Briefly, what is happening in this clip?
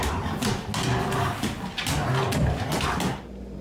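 A dog playing tug with a person: quick scuffs and clicks of paws and shoes on the hard floor, with short low dog vocalisations in between.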